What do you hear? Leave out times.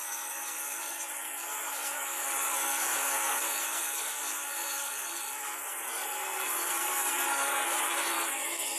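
Handheld angle grinder with a cutting disc cutting out the sink opening in a granite vanity top: a steady motor hum under a gritty grinding noise that swells and eases as the disc is worked along the cut.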